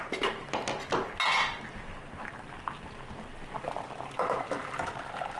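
Stainless steel cookware clinking and knocking on a gas stove as boiled chestnuts and their water are poured into a mesh strainer set over a pot. There is a brief loud burst of noise about a second in.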